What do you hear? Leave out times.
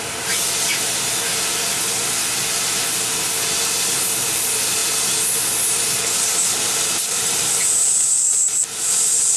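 Tormach PCNC mill cutting aluminum with a small end mill under a loud, steady hiss from its coolant nozzle.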